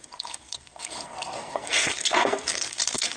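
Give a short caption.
A person biting and chewing a meat-and-rice burrito in a flour tortilla, with crunchy chewing throughout and five or so louder bites spread through.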